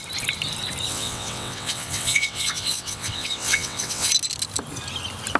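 A lemon half squeezed by hand over a glass bowl of marinade: wet squishing and juice dripping, with many small scattered clicks and crackles.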